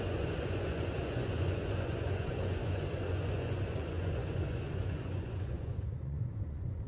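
Oat Foundry split-flap display with many flaps flipping at once, a dense rapid clatter that blurs into a hiss. Near the end it thins out as most modules come to rest and only a few keep flipping.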